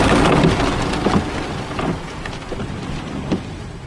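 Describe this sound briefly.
Car cabin noise while driving in wet weather.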